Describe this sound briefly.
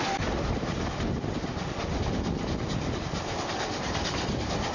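Narrow-gauge passenger train running along the track, heard from beside a moving coach: a steady rumble with the wheels clacking over the rail joints.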